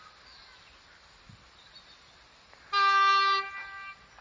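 Train horn sounding one short blast about three seconds in: a single steady tone, loud for under a second, then tailing away.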